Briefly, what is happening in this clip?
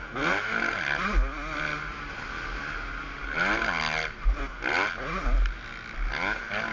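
Motocross dirt bike engine revving hard and dropping back again and again as the rider works through the gears.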